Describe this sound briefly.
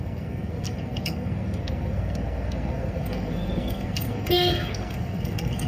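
Small metal washers and nuts clinking and clicking as they are picked up and set onto the studs of an electric iron's soleplate.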